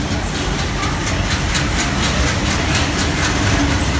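WDM-3A Alco diesel-electric locomotive rolling slowly past on arrival, its engine giving a steady deep rumble. A run of evenly spaced sharp clicks comes from the wheels on the track.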